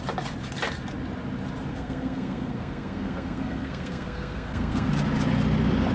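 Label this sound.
motor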